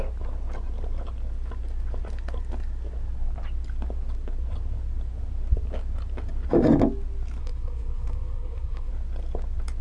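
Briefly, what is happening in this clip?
A person chewing and biting fried tilapia and rice close to the microphone, with small crunches and wet mouth clicks. A few brief louder mouth sounds stand out.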